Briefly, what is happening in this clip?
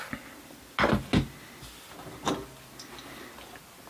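Cordless power driver with a 7 mm nut driver spinning off an RC crawler's wheel nut.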